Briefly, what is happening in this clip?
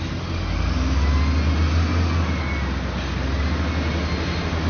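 Heavy earthmoving machine's diesel engine running, a deep steady drone whose pitch shifts now and then.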